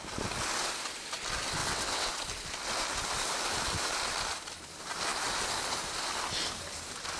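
Skis scraping and hissing over packed snow on a groomed piste, starting abruptly and swelling and fading with each turn about every two seconds, with low rumbling of wind against the microphone.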